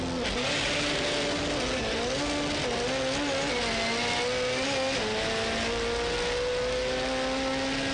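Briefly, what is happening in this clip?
Race car engine revving hard and accelerating, heard from inside the cockpit.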